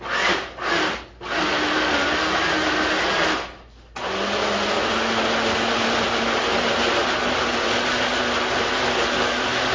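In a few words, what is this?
blender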